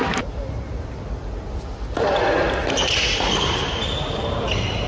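Tennis ball struck by rackets in an indoor arena: a sharp crack about two seconds in, probably the serve, with the hall echoing after it, then further hits as the rally goes on.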